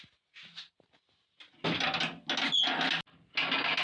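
Blue-painted steel door with rusty bars being handled: a few light knocks, then two loud stretches of metal scraping and rattling as it is moved, with a brief squeal in the first stretch.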